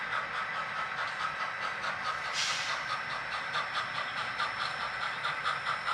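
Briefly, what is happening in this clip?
Sound decoder (Tsunami2) in a brass model Santa Fe 2-8-0 steam locomotive playing rhythmic steam exhaust chuffs as the train runs, with a few brief clicks.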